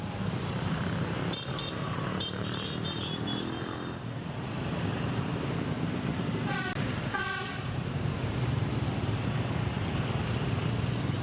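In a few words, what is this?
vehicle horn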